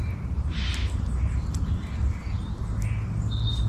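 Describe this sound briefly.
Birds chirping now and then in short, high calls over a steady low rumble.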